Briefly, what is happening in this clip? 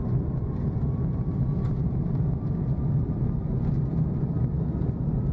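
Airbus A330-300's Rolls-Royce Trent 700 jet engines heard from inside the cabin over the wing, spooling up for take-off.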